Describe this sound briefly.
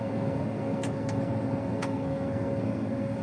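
Combine harvester running, heard from inside the cab.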